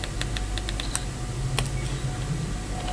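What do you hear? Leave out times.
Small scissors snipping and nicking the thin, hardened insulation of old transformer lead wires while stripping them.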